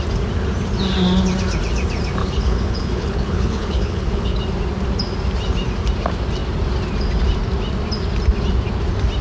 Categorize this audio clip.
Soundscapes > Nature